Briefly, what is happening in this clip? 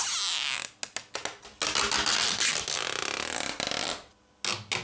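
Protective plastic film being peeled off the acrylic and metal of a PC water-cooling GPU block and distribution plate.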